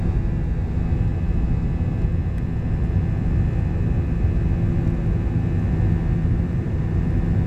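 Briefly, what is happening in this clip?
Airbus A321-200 jet engines running during the climb after takeoff, heard inside the passenger cabin: a steady, loud deep rumble with a few steady hum tones on top.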